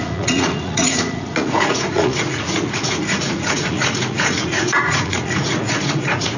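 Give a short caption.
A metal spatula stirring and scraping a thick, wet coconut-paste masala around a metal wok: an irregular run of scrapes and clinks against the pan.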